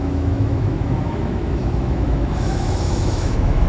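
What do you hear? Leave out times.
A loud, steady low rumble.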